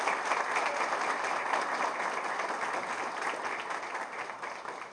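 Audience applauding: dense, even clapping that slowly fades away near the end.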